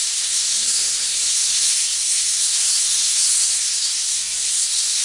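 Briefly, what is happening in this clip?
Gravity-feed spray gun hissing as it sprays clear coat loaded with silver metal flake.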